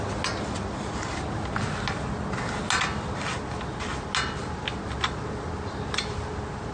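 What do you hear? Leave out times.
Hex key clicking and tapping against the mounting screws and radiator guard as the screws are fitted and turned by hand: scattered sharp metallic clicks.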